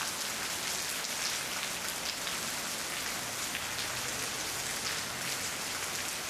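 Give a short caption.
Steady rain falling, a continuous hiss of many small drops ticking on surfaces.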